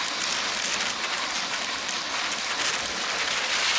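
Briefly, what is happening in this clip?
Steady rushing wind noise on a bike-mounted camera microphone while riding at speed on a highway, mixed with road and traffic noise.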